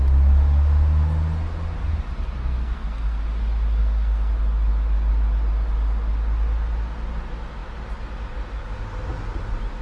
all the mornings of the ... - feb 15 2013 fri
Maribor, Slovenia, 15 February 2013